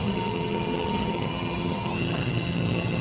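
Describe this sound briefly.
Electric motor and propeller of an FPV flying wing running steadily, its pitch stepping up and down with the throttle.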